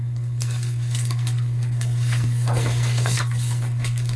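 Paper rustling as the pages of a hardcover picture book are handled and turned, in two spells, about a second in and again near three seconds, over a steady low hum.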